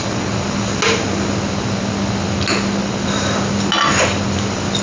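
A cooking utensil tapping and scraping against a stainless steel pan: four short clicks spread over a few seconds, the third a quick double knock. A steady low hum runs underneath.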